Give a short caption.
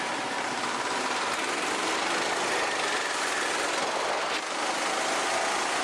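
Go-kart engine running hard with a loud, dense rattling drone, its pitch rising and falling as it speeds up and slows.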